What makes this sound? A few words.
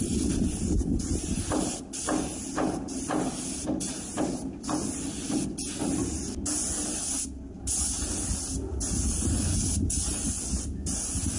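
spray can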